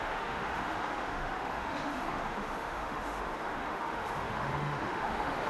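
Steady noise of road traffic on a busy city street.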